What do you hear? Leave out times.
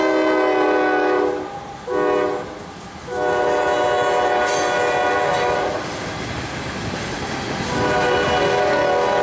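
Diesel locomotive multi-chime horn sounding a series of short and long blasts over the rumble of the passing train.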